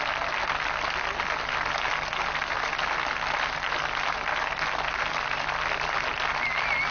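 Studio audience applauding, a steady dense clapping from many hands.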